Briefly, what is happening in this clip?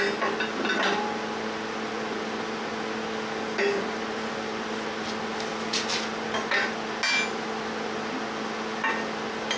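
Steel backhoe thumb and its pins knocking and clanking as they are handled and fitted, over a steady hum.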